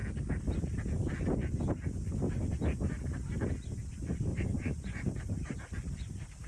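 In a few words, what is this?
duck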